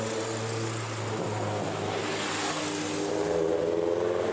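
Traffic on a city avenue: car engines running, with tyre and engine noise swelling as a car passes close about midway. Near the end an engine accelerates and its pitch rises.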